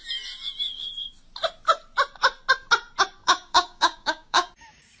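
Laughter: a steady run of about a dozen evenly spaced "ha" bursts, about four a second, after a high thin squeal in the first second and a half.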